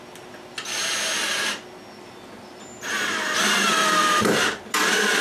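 Cordless drill-driver driving a screw into plywood. A short spin comes about half a second in, then a longer run from about two and a half seconds in whose pitch drops as the screw bites. Two sharp, loud knocks come near the end.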